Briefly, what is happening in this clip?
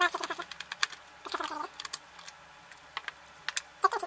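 Clicking and tapping of metal tweezers and a screwdriver against a circuit board and its metal chassis as a USB module is pried loose.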